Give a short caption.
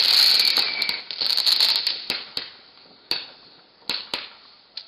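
Consumer fireworks and firecrackers going off close by, a rapid uneven mix of crackling and sharp bangs.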